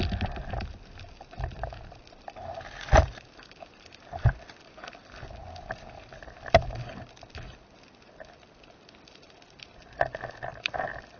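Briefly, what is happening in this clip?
Underwater sound of spearfishing heard through a camera housing: a series of sharp knocks and clacks.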